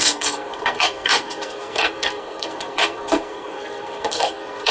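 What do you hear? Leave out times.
Irregular clinks, knocks and clatter of metal and plastic parts being handled as a wall-mounted air-conditioner indoor unit is taken apart: its finned coil, casing and blower.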